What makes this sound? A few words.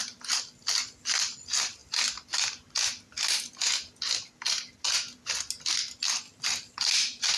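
pepper mill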